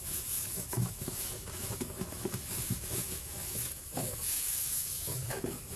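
Plastic packing wrap rustling and crinkling as it is handled and pulled out of a cardboard box, with scattered small knocks and a sharper knock about half a second in.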